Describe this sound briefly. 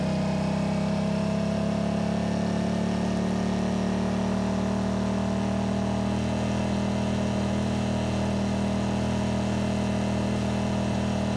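Aprilia RS660's parallel-twin engine running through a Mivv aftermarket exhaust while cruising at low city speed.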